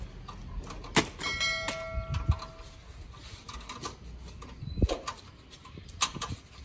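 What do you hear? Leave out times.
Scattered clicks, knocks and handling noises of hand work on a split air conditioner's outdoor unit and its pipes.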